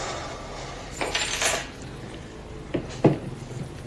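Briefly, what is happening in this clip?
Soft household handling sounds.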